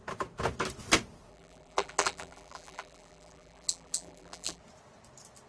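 Sharp metal clicks and light rattles in three short clusters, from steel glow plugs knocking together as a Jubilee clip (hose clamp) is fitted around them.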